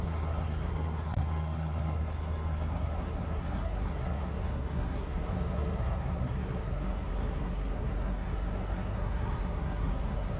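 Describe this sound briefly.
Cabin drone of a 1958 Cessna 172's Continental O-300 six-cylinder engine and propeller in flight, heard from inside the cockpit. A loud, steady drone whose deepest hum fades and comes back a couple of times.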